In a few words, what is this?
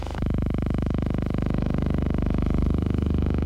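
hum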